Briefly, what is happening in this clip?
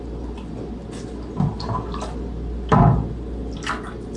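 Water dripping and splashing onto an etched aluminum-foil lithography plate in a ceramic dish, wetting it before inking. Short irregular knocks and taps as the foil and dish are handled.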